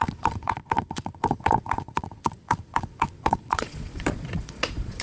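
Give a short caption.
Cleaver chopping minced snake meat and leaves on a thick wooden chopping board.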